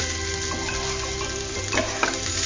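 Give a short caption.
A spatula stirring and turning steamed poha (flattened rice) in a steel kadai, scraping across the pan over a steady frying sizzle.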